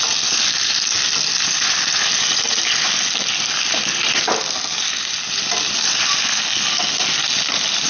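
Sliced tomatoes and onions sizzling as they fry in a steel pan, stirred with a metal spoon that scrapes and clicks against the pan, with one sharper knock about four seconds in.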